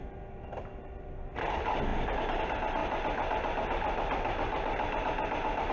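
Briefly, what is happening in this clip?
Four-cylinder car engine being cranked by its starter motor with the ignition coils unplugged, so it turns over steadily but never fires.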